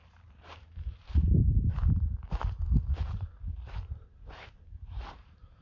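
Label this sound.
footsteps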